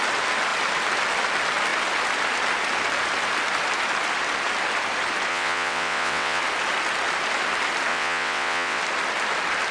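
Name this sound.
applause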